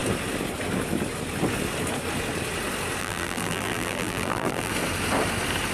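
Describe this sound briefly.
Bus driving along a road, heard from inside the cabin.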